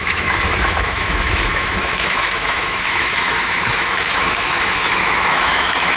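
Tenshodo HO-scale Kumoru 145 and Kuru 144 model electric cars, driven by a Power Truck motor unit, running along the layout track. A faint steady running noise with light, irregular clicking of the wheels on the rails.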